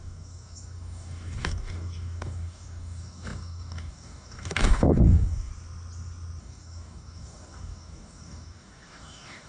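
Steady high-pitched drone of insects, with a loud brief rush of noise about five seconds in and a short bird call near the end.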